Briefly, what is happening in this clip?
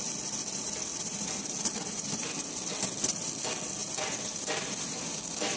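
Automatic submerged-arc welding head running a weld along a steel plate under granular flux: a steady high hiss with scattered crackles and clicks.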